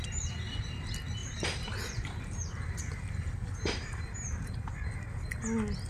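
Birds giving short high chirps now and then, over a steady low outdoor rumble, with a few sharp clicks.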